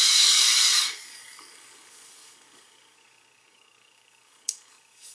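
A hit on a Freemax Scylla sub-ohm vape tank: a loud airy hiss that starts suddenly, lasts about a second and a half, then fades. A faint click comes near the end.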